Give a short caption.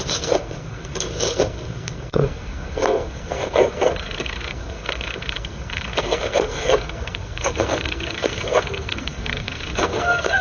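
Large kitchen knife cutting through a head of red cabbage on a plastic board: irregular crunching cuts, with a few sharp knocks of the blade against the board.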